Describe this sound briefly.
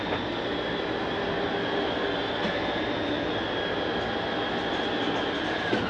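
Electric slide-out motor of a Heartland Torque T333 toy hauler running steadily as the slide room retracts: a high whine over a hum.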